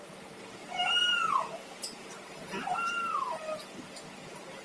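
A cat meowing twice, each meow rising and then falling in pitch.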